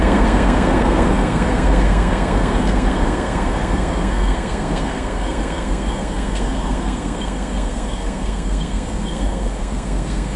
Tunnel, Ballwin, Missouri, USA - 1930 Tunnel
Recording just inside the south entrance of 1930 tunnel as a train passes overhead. Train horn sounds from 0:42-1:06.